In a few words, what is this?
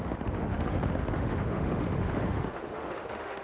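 wind noise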